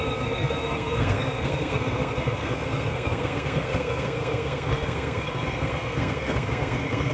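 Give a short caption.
King horizontal metal-cutting bandsaw running, its 14 TPI bi-metal blade cutting slowly through half-inch-thick steel angle iron.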